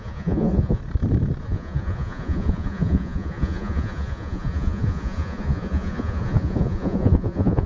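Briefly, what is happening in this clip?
Zetor 7011 tractor's diesel engine running steadily as it pulls a grass mower across a meadow.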